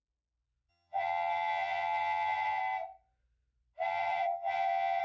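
A whistle sounding a steady chord in three blasts: one long blast of about two seconds, a short one, and another longer one.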